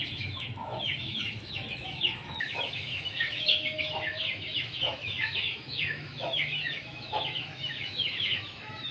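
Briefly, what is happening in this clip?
Birds chirping busily, many quick high falling chirps.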